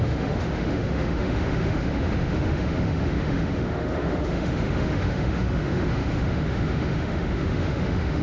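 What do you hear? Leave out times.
Metro-North M2 electric multiple-unit railcar running along the line, heard from inside the car: a steady rumble of wheels on rail with occasional sharp clicks.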